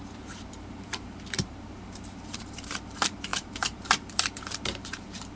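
A tarot deck being shuffled by hand: a quick, irregular run of card clicks and flicks, several a second, over a low steady hum.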